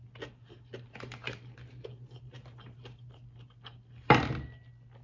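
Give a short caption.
Close-up chewing of a mouthful of food, with many small wet mouth clicks.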